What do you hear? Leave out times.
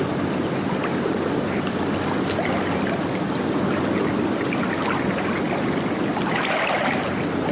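Sound-art composition played on ceramics, over a steady low rushing background.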